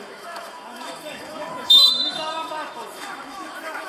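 A referee's whistle blows one short, high, steady blast about two seconds in, restarting the wrestling bout, over the murmur of a large arena crowd.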